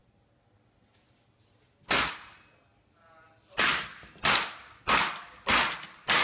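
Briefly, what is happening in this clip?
Seven sharp, loud whacks, each ringing briefly.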